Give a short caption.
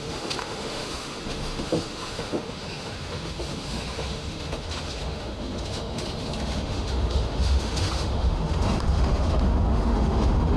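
Tram running on street track, heard from inside at the front of the car.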